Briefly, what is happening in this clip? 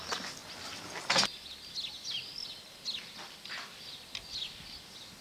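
Small birds chirping over and over, short high notes scattered all through.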